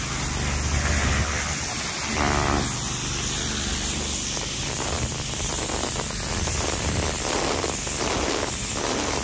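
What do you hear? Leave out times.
Pressure-washer wand spraying a high-pressure jet of water onto a concrete walkway: a steady hiss of spray, with a low steady hum underneath.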